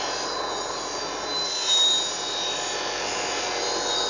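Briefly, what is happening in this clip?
A small steel hollowing-tool scraper cutter, held in a sharpening jig, being ground on a bench grinder's CBN wheel.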